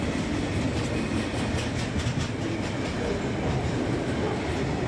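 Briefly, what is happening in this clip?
Two DFB-class diesel-electric locomotives pass close with their engines running loud and low.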